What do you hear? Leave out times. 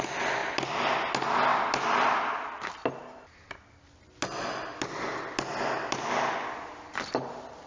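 A hammer striking a pronged leather stitching chisel, punching stitch holes through a leather knife sheath on a workbench.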